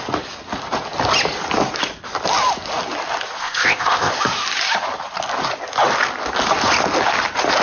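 Paper and plastic film rustling and crinkling in irregular bursts as a rolled diamond-painting canvas is slid out of its paper sleeve and unrolled by hand on a stone countertop.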